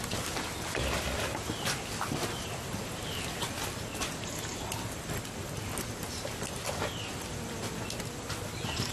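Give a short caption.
Wood fire crackling under a casabe griddle, with scattered sharp pops and snaps.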